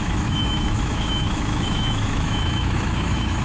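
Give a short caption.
DAF articulated lorry's diesel engine running low as the tractor unit slowly reverses its trailer, with the reversing alarm giving evenly repeated beeps throughout.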